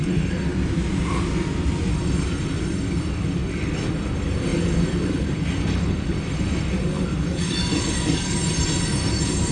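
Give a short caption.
Loaded coal hopper cars of a CSX freight train rolling past with a steady rumble.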